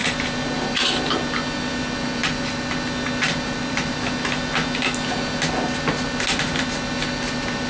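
Light, irregular clicks and ticks of a metal side plate and small screws being handled and fitted against a model helicopter frame, about ten in all, over a steady low electrical hum.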